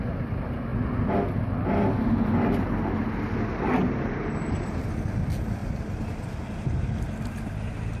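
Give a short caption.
Vehicle engine running steadily at idle, with wind on the microphone.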